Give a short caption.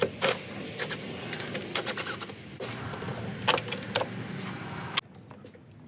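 Clicks, taps and rattles of hands working on a car's ignition coil pack and its wiring in the engine bay.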